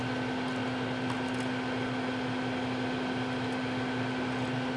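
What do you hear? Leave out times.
Steady machine hum, like a fan, with a constant low tone and a fainter higher tone over an even hiss. A few faint small clicks come from wire being handled.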